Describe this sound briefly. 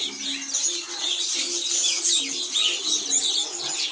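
Many caged songbirds chirping and whistling at once: a dense, overlapping chorus of short high calls that never lets up.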